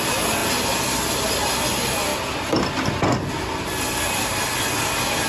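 Two sharp knocks about half a second apart, about two and a half seconds in, as a large teak log is heaved onto the steel carriage of a sawmill, over a steady machine hum.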